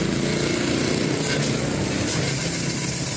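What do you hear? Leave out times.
A motor running steadily, with a constant low hum and a held tone.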